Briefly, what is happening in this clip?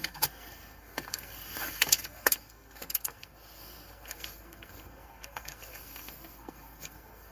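Hand tools clinking and knocking on metal in a car engine bay as a socket ratchet on a long extension is worked: scattered sharp clicks.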